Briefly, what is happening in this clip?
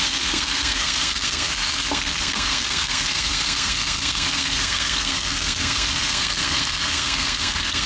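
Papaya cubes sizzling as they stir-fry in a nonstick pan, with wooden chopsticks turning them and now and then clicking against the pan.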